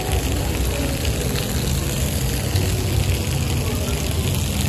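Small fountain jets from bronze sculptures splashing onto paving stones, a steady watery hiss.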